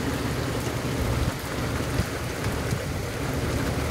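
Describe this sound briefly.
Steady rain falling, with a few faint drops ticking, over a low steady hum.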